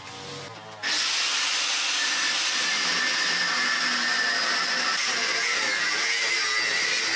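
Angle grinder with a 1.2 mm Ataman abrasive cut-off disc cutting through steel strip. It starts abruptly about half a second in and then runs steadily under load.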